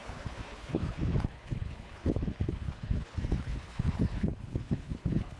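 Handling noise from a phone being moved around: rustling and irregular low thumps as its microphone brushes against bedding, starting about half a second in.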